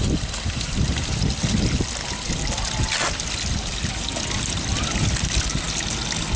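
Footsteps on a gravel dirt track, with irregular wind rumble on the microphone.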